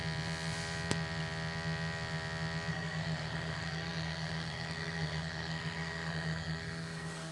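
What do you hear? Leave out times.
Vaillant Ecomax gas boiler running with a steady low hum.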